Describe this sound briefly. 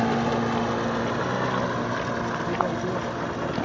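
Electric motor and propeller of an RC aerobatic model plane.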